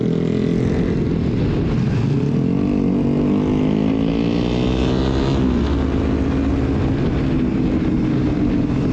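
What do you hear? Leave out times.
Sport motorcycle engine heard from on board at track speed, its revs climbing and dropping several times as it accelerates and slows, with a steady rush of wind over the microphone.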